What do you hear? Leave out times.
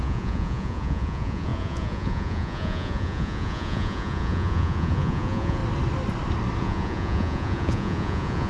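City street traffic.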